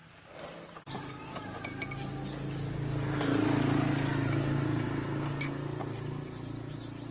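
Small steel bearing parts clinking against each other and a brush scrubbing them in a plastic tub of dirty oil, a few sharp clinks in all. Under them a steady low motor hum swells through the middle and eases off.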